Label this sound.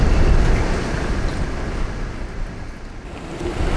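SUV engine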